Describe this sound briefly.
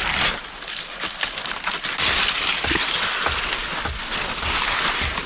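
Leaves and vine stems rustling and crackling as they are pushed aside and handled, with many small sharp crackles.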